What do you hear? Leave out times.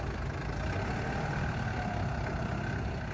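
Kaystar Pioneer45 4.5-ton four-wheel-drive all-terrain forklift running steadily while driving over rough ground, its pitch wavering up and down.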